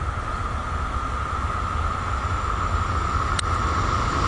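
Approaching DB double-deck regional train, control car leading: a steady rumble of wheels on rail with a constant higher ring above it, growing slightly louder, and one sharp click about three and a half seconds in.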